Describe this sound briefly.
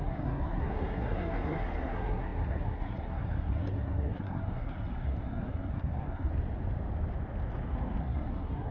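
Wind buffeting the camera microphone of a cyclist riding a bicycle along a city street, with the rumble of passing cars and trucks.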